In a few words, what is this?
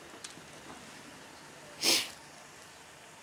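sinker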